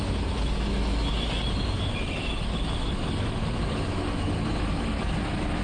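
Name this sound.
traffic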